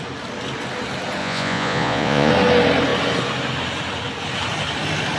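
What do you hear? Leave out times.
A road vehicle passing by.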